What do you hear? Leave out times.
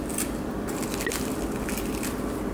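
Flaky croissant crust crackling and crunching as it is handled and eaten, in scattered soft bursts.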